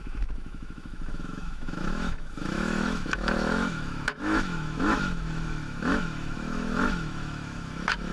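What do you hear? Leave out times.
Single-cylinder four-stroke dual-sport motorcycle engine under way, its pitch rising and falling repeatedly as the rider accelerates, shifts and rolls off the throttle, with a few sharp ticks now and then.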